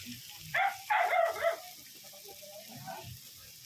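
A dog barking, a quick run of sharp barks about a second in.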